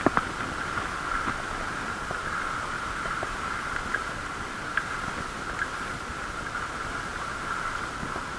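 A bicycle being ridden, heard through a camera sealed in a waterproof case: a steady whirring hum with a few scattered clicks and rattles.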